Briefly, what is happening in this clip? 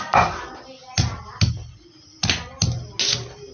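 Stone pestle pounding peeled garlic cloves in a stone mortar.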